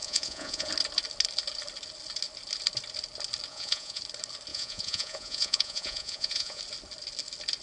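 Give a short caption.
Underwater ambience along a rocky reef: a dense, irregular crackle of small clicks, over a steady high-pitched whine.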